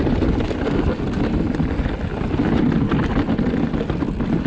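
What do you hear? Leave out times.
Mountain bike rattling and its tyres crunching over a loose rocky trail, full of small knocks and clatters.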